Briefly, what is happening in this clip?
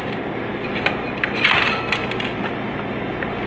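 Scattered clicks and knocks of cockatiels moving about in a wire cage, scrabbling on the bars and seed tray.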